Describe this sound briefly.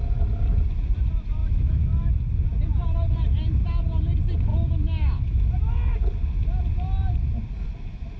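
Wind roaring on the microphone and water rushing along the hull of a Young 88 keelboat heeled hard over and sailing fast in strong wind, spray breaking off the bow. It is a loud, steady rumble, with crew voices calling out now and then.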